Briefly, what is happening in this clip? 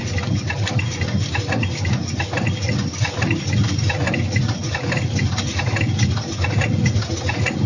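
Automatic small-sachet packing machine running steadily, a continuous low mechanical hum with fast, even ticking from its working parts.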